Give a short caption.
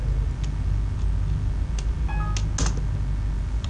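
Computer keyboard typing: keys clicking in quick irregular runs.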